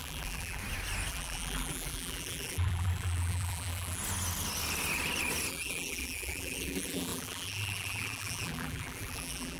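Arrma Senton 4X4 RC truck's electric motor and gears whining, rising and falling in pitch with the throttle, as its tyres churn through snow; loudest as it passes close about seven and a half seconds in.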